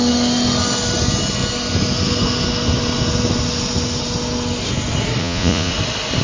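CNC router spindle milling 5083 aluminium plate with an 8 mm two-flute end mill at about 7,000 rpm: a steady whine over a loud cutting hiss, changing in tone about four and a half seconds in.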